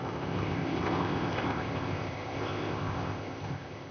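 A DIY diamond faceting machine's polishing wheel spinning, running loud with a strong low hum. It vibrates because the wheel is out of balance and not yet up to full speed.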